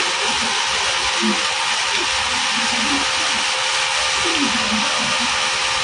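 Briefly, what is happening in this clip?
Electric desk fan running: a steady, even hiss.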